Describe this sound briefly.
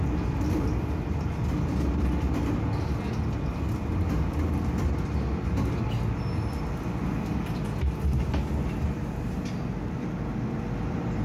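Inside a Hong Kong MTR M-Train, a Metro-Cammell electric multiple unit, on the move: a steady low rumble of wheels and running gear with a faint constant hum.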